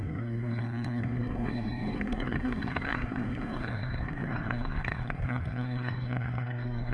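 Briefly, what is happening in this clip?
Volkswagen Golf IV 1.9 TDI four-cylinder turbodiesel heard from inside the cabin at speed, a steady drone over road and tyre noise.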